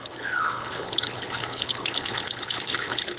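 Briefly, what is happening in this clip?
A five-week-old Pinscher puppy whimpering while being bathed, in short high, rising squeals.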